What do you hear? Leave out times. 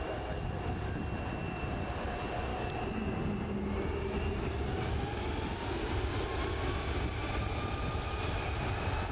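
Airbus A330-300 jet engines running on the runway under a heavy low rumble of wind on the microphone.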